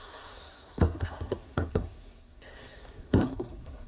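A faint trickle of liquid from a plastic measuring cup into a tank opening, then a series of knocks and thunks as plastic chemical jugs and the cup are handled and set down on top of the tank: a cluster from about one to two seconds in, and one more near the end.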